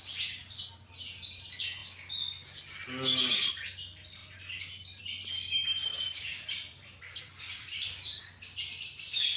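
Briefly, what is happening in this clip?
A room of caged red-rumped parrots and ringneck parakeets chirping and calling.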